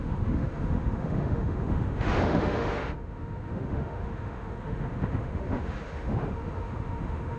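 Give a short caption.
Wind buffeting the microphone of a camera riding on a fat-tire e-bike, with the rumble of tyres rolling on a dirt road and a faint steady whine.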